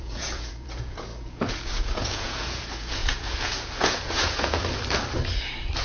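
Bubble wrap and packing material rustling and crinkling, with irregular scrapes and light knocks of cardboard, as a wrapped potted plant is handled and lifted out of its shipping box.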